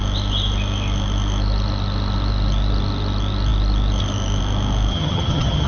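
Electrical noise on the recording: a steady low hum under a thin high-pitched whine that jumps and slides in pitch a few times, around two to four seconds in.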